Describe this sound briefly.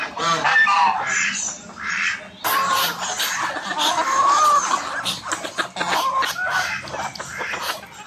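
Mixed domestic poultry calling: geese honking amid chickens and ducks, many calls overlapping.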